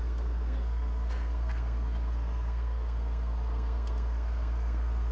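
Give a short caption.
Fishing boat's engine running steadily, a loud, unbroken low drone.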